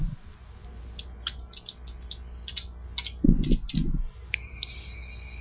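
Typing on a computer keyboard: a quick run of key clicks for about three seconds. Then come two dull low thumps, the loudest sounds, and a faint steady high whine near the end.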